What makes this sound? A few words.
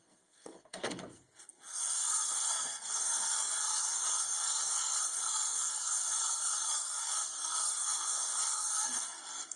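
coffee beans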